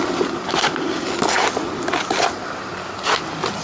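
Hands mixing a dry spod mix of Vitadin and brown crumb inside a paper sack: irregular rustling and crunching, with sharper crackles about half a second in and near the end.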